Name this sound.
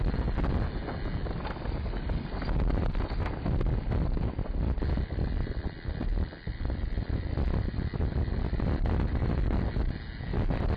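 wind noise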